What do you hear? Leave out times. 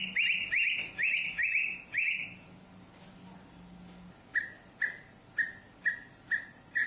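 A greater green leafbird (cucak ijo) singing.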